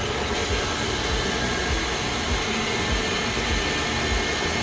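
KitchenAid Classic stand mixer running steadily on low speed, its dough hook turning through dough and flour; a constant motor hum with a whine.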